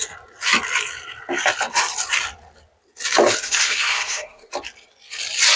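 Plastic bag gloves crinkling and rustling in irregular bursts as hands work lumps of rice-flour dough.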